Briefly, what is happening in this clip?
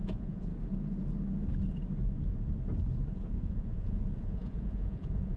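Car driving along a road: a steady rumble of engine and tyres.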